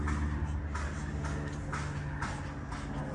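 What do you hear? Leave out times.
Steady low hum of an idling engine.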